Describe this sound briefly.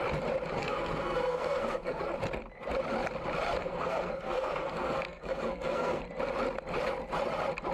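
Axial SCX10 II RC crawler's electric motor and geared drivetrain whining steadily, heard from a camera mounted on the truck, its pitch rising and falling with the throttle.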